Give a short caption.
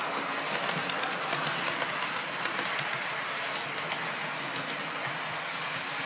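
A model railway locomotive running along the layout's track: a steady whirr with many small clicks of wheels over the rails.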